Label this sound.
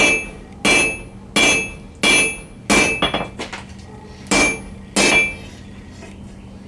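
hammer on anvil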